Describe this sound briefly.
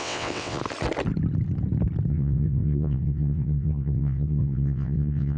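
Heavy tropical downpour: a dense, steady hiss of rain on ground, leaves and roofing.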